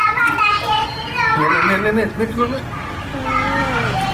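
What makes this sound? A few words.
child voice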